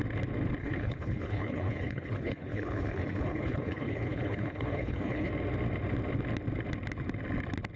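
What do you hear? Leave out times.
Classic scooter engine running steadily while riding along a gravel road.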